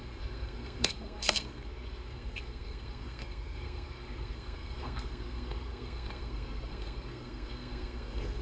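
Metal fork and spoon clinking and scraping on a plate while eating, with two sharp clinks about a second in and lighter taps scattered through, over a steady low hum.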